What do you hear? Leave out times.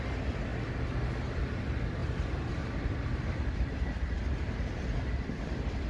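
Class 66 diesel locomotive running as it passes at the head of a coal train.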